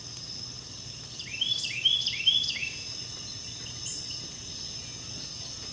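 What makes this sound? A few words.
crickets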